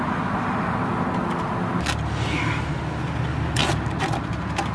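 Box-cutter blade cutting the excess screen mesh along the spline of a pool-enclosure screen frame: a few short scratchy clicks and rasps over a steady low background hum.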